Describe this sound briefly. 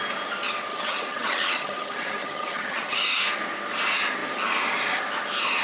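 Rose-ringed parakeets giving a series of short, harsh squawks.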